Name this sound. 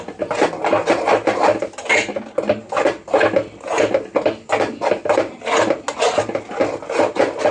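spoon scraping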